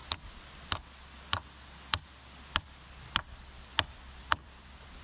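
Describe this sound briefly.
Chopping on a cutting board.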